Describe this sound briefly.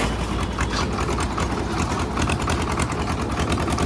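Tractor's diesel engine running steadily under way, a fast even chugging heard from the driver's seat while it pulls a loaded trolley.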